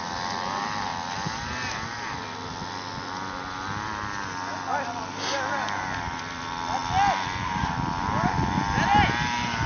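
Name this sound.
airsoft gun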